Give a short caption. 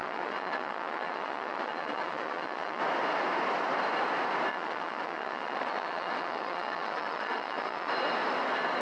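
A passenger train rolling slowly past behind a Caltrans Siemens Charger locomotive.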